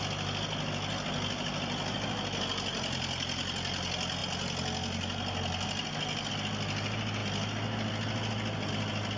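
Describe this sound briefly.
Bobcat S150 skid steer loader's 49 hp Kubota turbo diesel running steadily while the machine works its bucket and drives, its note shifting a few times with load.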